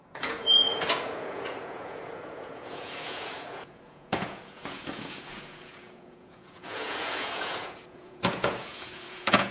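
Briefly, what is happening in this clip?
Bakery kitchen work: clattering and knocking of pans, trays and utensils, with rustling handling noise between the knocks.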